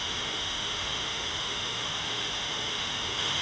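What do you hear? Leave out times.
Volcano MF150D boiler's feed water pump coming on and running as valve 8 is slowly opened.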